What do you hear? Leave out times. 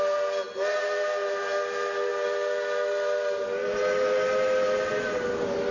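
Train whistles and horns edited together.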